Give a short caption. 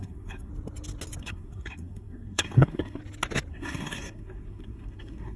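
Scattered taps, clicks and knocks of craft things being handled and set down on a wooden tabletop, such as paint tubes, a plastic palette and a clay tray, over a steady low hum.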